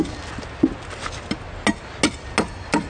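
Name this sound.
shovel chopping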